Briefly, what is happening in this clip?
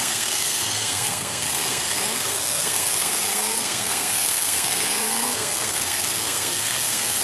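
Several demolition derby car engines running and revving together in a constant loud din, their pitch rising and falling again and again.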